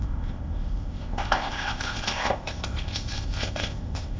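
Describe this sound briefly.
Trading cards and a pack wrapper being handled.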